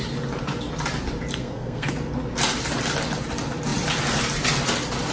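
Snack-chip bags rustling and crinkling, with chips being crunched: soft, irregular crackles over a low steady hum.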